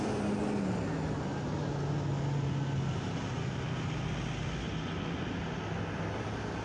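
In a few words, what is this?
fire truck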